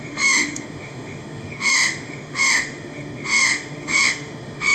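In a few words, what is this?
magpie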